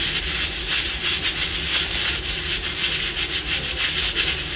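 Wooden spatula scraping and stirring chopped onions frying in coconut oil in a pan, over a steady sizzle.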